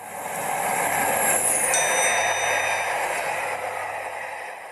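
A full-size train passing: a rush of noise that swells and then fades away, with a high squeal sliding down about two seconds in and thin whistling tones for about a second after.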